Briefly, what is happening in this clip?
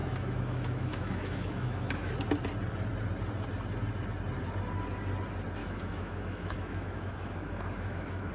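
Steady low hum of coffee-shop equipment behind the counter.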